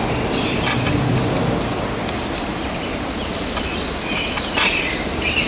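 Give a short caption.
A mix of wild birds chirping and calling, short phrases scattered throughout over a steady low background noise, with a few sharp knocks from the handheld camera.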